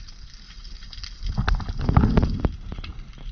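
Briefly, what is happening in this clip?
Underwater sound as picked up by a diver's camera: a low rumble of moving water with a faint hiss above it and scattered sharp clicks.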